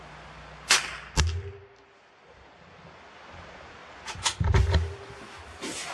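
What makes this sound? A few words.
rifle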